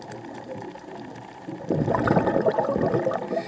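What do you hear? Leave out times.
Scuba diver breathing through a regulator, heard underwater.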